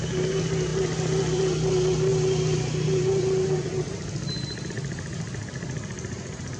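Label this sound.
motorcycle engine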